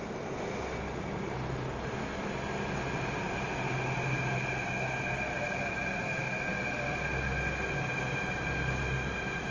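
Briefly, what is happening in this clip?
A Delhi Metro train pulling into an underground station and slowing to a stop, with a steady rumble of the passing cars.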